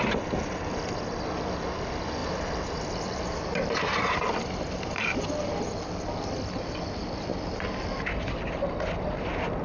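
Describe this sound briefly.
Metal tongs and a knife clinking and knocking against a barrel grill's metal tray and rack as meat is cut from a stacked doner.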